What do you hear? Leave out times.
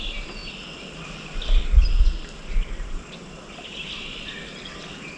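Small birds chirping and calling over still water.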